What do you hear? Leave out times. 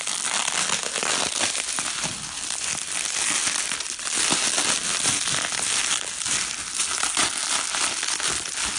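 Plastic bubble wrap being squeezed and crumpled in the hands: a continuous crinkling with many sharp little crackles.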